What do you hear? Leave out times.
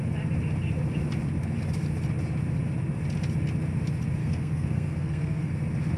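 Steady low rumble and hum of a passenger train running along the line, heard from inside the carriage, with a few faint clicks.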